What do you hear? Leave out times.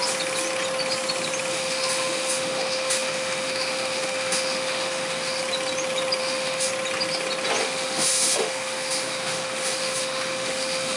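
Industrial sheet-feeding machine with a roller conveyor running steadily, giving a constant hum.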